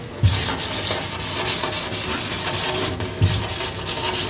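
Marker pen writing on a whiteboard: a faint rubbing in short strokes, with two soft knocks.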